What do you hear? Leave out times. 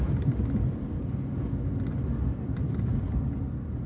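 Car engine and tyre road rumble heard from inside the cabin while driving, steady and low, with a few brief light knocks and rattles along the way.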